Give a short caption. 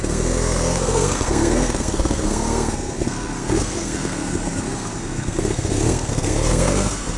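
Trials motorcycle engine running.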